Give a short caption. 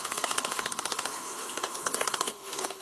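Hand hammer striking a curved 5160 steel knife blade on a steel-block anvil, in quick runs of rapid ringing blows with short pauses between runs. A steady hum with a constant tone runs underneath.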